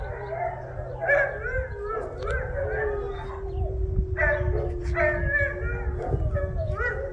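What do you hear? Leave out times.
Several dogs howling together.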